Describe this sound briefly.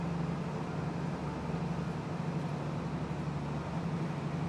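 Diesel tourist railcar running, heard from inside the passenger cabin: a steady engine drone with track and running noise.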